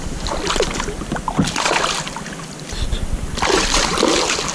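A hooked bass thrashing at the water's surface, splashing in several short bursts, with the largest about three and a half seconds in.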